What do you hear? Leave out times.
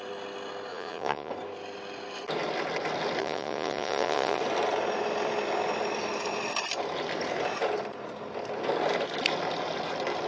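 Sandpaper rubbed by hand over a cleaver's wooden handle.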